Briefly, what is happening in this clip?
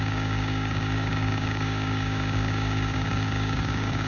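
Honda Spree scooter's 49cc two-stroke single-cylinder engine idling steadily, just started after years of sitting unused.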